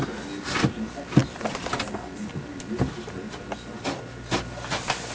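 Snow shovel scraping and knocking on a snowy deck, heard from indoors through a window: a string of irregular scrapes and thumps, the strongest in the first half-second.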